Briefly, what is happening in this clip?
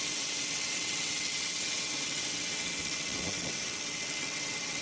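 LP32 hydraulic wall saw running its diamond blade through a reinforced concrete roof beam: a steady, loud mechanical whine with several held tones over a rushing noise.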